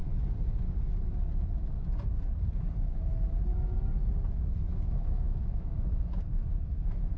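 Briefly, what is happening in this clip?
Inside the cabin of a Suzuki Mehran, a small three-cylinder hatchback, driving slowly in traffic: a steady low rumble of engine and road noise, with engine notes rising and falling.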